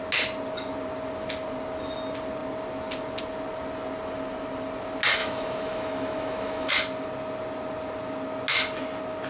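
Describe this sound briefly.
Hammer blows on a hand-held chisel set against hot steel on an anvil. The blows are sharp, ringing and irregular, some in quick pairs and a few lighter taps, with pauses between, over a steady hum.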